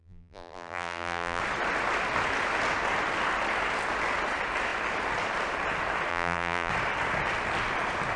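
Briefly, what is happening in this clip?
Audience applauding.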